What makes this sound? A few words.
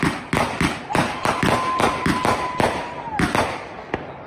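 fireworks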